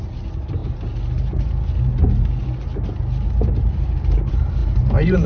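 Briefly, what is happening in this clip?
Car cabin noise while driving on snow.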